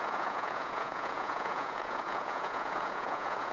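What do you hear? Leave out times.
Rain falling on a car's windshield and body, heard from inside the cabin.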